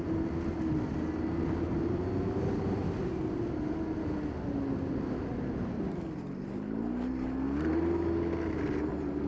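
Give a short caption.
Snowmobile engine running under way, its pitch rising and falling with the throttle.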